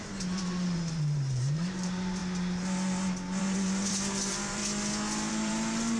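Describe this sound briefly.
Peugeot 106 rally car's engine heard from inside the cabin, pulling hard through the gears.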